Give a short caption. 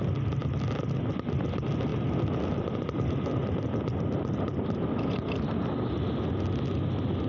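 Motorcycle engine running steadily while riding along a road, with wind noise on the microphone.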